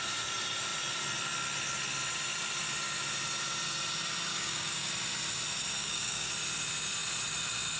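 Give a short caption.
A few knocks and clunks as a corded Ryobi circular saw with a metal-cutting blade is set on the board.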